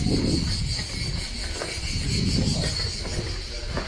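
Insects chirring steadily at a high pitch, over a low, uneven rumble and a few faint clicks near the end.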